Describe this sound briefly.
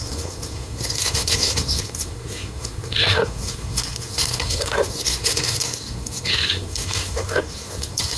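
Birds at a ground feeder.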